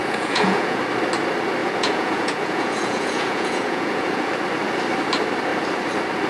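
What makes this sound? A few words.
computer mouse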